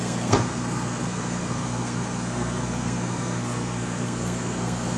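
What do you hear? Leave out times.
A steady electrical hum from a running appliance, with three sharp knocks.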